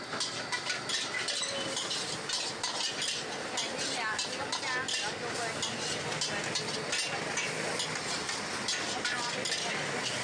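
Stir-frying in a steel wok: a metal spatula scraping and clanking against the pan in quick, irregular strokes over a steady sizzle.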